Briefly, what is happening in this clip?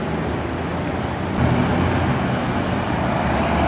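A box truck driving past.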